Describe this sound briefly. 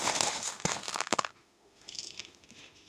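Balls of pressed white slate-pencil powder crushed and crumbled by hand in a bowl: gritty, crackling crunches in three long bursts.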